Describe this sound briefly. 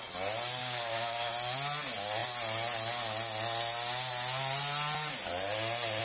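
Two-stroke petrol chainsaw cutting into a large trembesi (rain tree) log.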